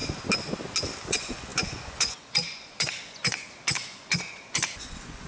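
A hammer striking the top of a metal rod, driving it into sandy ground to make a hole: about a dozen sharp metal-on-metal blows, each with a short ring, a little under half a second apart, spacing out slightly and stopping about four and a half seconds in.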